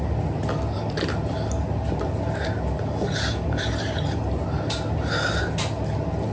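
Steady low hum of room and microphone noise, with scattered short breath and lip sounds from a person signing.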